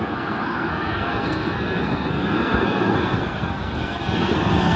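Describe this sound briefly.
Jet airliner flying low overhead, its engine noise growing louder as it comes in and passes.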